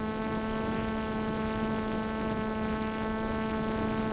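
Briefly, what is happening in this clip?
Brushless outrunner motor and propeller of a small electric flying wing in flight.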